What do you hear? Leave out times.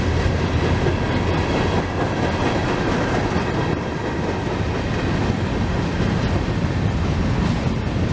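A CSX freight train's cars (boxcars, tank cars and covered hoppers) rolling past trackside: a steady, loud rumble of wheels on the rails with clacking over the rail joints.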